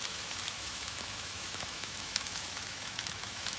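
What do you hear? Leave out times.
Food sizzling on a hot flat-top griddle: a steady hiss with scattered crackling pops from rice, eggs and shrimp frying in oil.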